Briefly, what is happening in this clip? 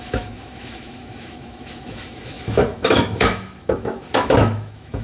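Kitchen clatter: metal utensils and dishes clinking and knocking in scattered short knocks.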